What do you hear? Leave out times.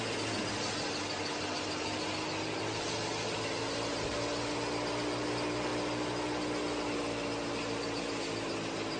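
The small motor of a miniature model wheat thresher running steadily, its whine slowly rising and falling in pitch.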